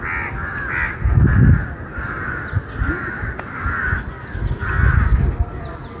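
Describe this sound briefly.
Crows cawing again and again.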